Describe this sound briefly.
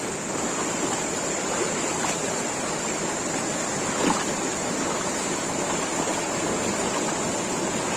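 Shallow, rocky stream rushing and splashing over stones and small cascades, a steady full rush of water. A steady high-pitched hiss or whine sits above it.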